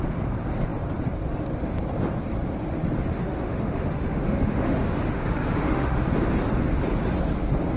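Steady wind rush buffeting the microphone of a camera on a moving bicycle, mixed with low road noise.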